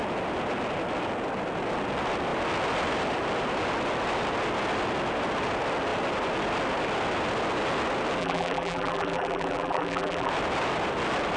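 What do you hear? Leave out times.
Turnigy 1100kv brushless motor and propeller on an MS Swift 2 RC plane, heard through the onboard microphone, whining at a steady pitch.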